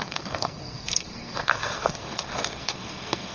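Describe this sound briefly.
Goose eggs being cracked open and tipped into a hollowed-out gourd: scattered sharp taps and cracks of the shells, with a few short scrapes.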